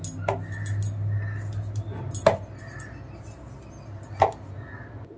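Three light knocks, about two seconds apart, from balls of potato dough being set into a plastic bowl, with a faint steady low hum underneath.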